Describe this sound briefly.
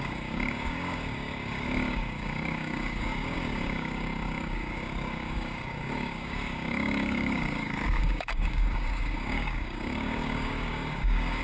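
Dirt bike engine running and revving up and down as it rides a woods trail, heard from the bike itself.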